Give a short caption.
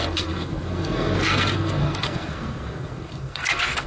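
Glossy photobook pages being turned by hand: repeated crisp paper rustles and flaps.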